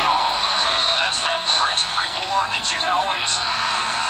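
A college basketball TV broadcast playing through a phone speaker: a commentator talking faintly.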